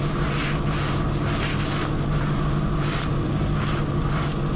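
A steady low hum in the truck cab, with faint soft brushing as a gloved finger swipes across a scan-tool touchscreen. There is one light tick about three seconds in.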